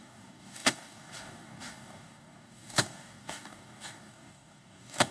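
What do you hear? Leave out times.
Rice sheaves being beaten by hand against a slatted bamboo threshing rack to knock the grain off.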